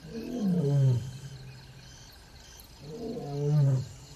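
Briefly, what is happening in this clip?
Lion roaring.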